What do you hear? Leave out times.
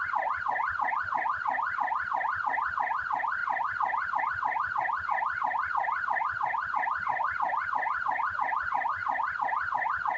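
Australian police car siren in yelp mode.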